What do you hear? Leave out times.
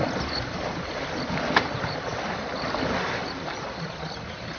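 African elephant bulls wading and splashing through a waterhole: water sloshing and slapping around their bodies and trunks.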